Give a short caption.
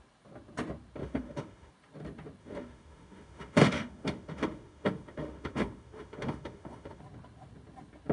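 Irregular metallic clinks and knocks as the heating element of a Masterbuilt electric smoker is handled and screwed into its back plate from behind the cabinet.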